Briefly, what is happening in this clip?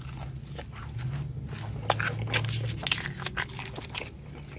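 Close-up eating sounds: crispy chicken nuggets crunched and chewed in small crackly bites, over a steady low hum.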